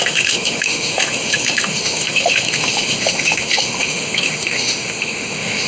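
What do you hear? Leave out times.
Coconut water trickling from the cut-open top of a green coconut into a drinking glass, with many small drips and splashes.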